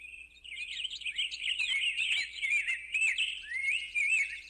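Birdsong: birds chirping and twittering in quick, warbling up-and-down phrases.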